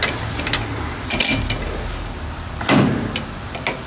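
Metal clicks from a Grizzly lathe's carriage, thread dial and half-nut mechanism, with one sharper clack about three seconds in, over a low steady hum.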